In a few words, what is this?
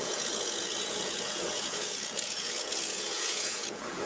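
wood lathe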